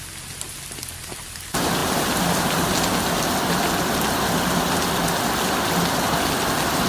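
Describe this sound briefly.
Steady rain pattering on an umbrella canopy.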